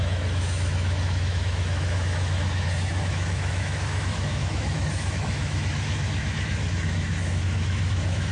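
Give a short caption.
Loaded autorack freight train rolling past: a steady, heavy low rumble.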